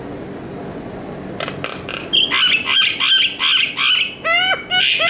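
Common myna calling loudly: a rapid run of harsh, chattering notes, about four a second, starting just under one and a half seconds in and stopping just before the end, with a few notes falling in pitch near the end.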